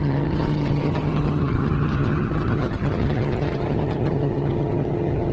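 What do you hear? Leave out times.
Motorcycle engine running at cruising speed, heard from on the bike, with steady wind and road rush.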